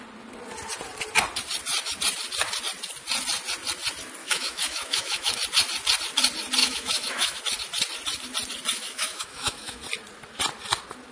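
Fingers pressing and rubbing freshly grated coconut on newspaper: a dense run of small crackles and rustles that dies down near the end.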